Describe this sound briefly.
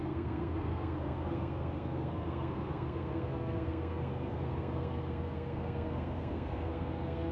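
Jet engines of a Boeing 787-9 (GE GEnx-1B) running steadily at idle while the airliner holds on the runway.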